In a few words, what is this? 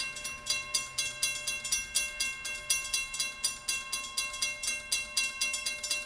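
freight train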